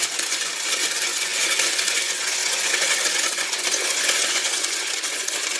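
Peanut M&Ms poured from a plastic jar into the clear plastic hopper of a bulk candy vending machine: a steady, dense rattle of hard-shelled candies clattering onto the plastic and onto each other.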